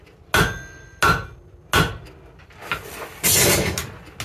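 Hand hammer striking a red-hot steel horseshoe on the anvil to cut a notch: three sharp blows about two-thirds of a second apart, the first leaving a brief metallic ring. A longer, noisier half-second sound follows about three and a half seconds in.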